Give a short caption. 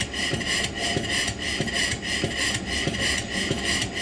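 Stuart Models "James Coombes" vertical single-cylinder model steam engine running steadily on compressed air, a regular rhythm of hissing exhaust beats with light mechanical clatter. It is freshly rebuilt and running sweetly.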